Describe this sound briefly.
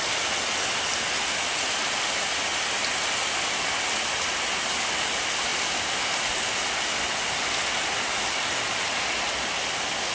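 Heavy tropical rain falling steadily on foliage and rooftops, a constant even hiss with no let-up.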